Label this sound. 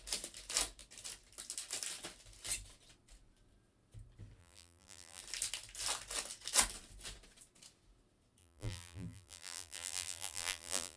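pack wrapper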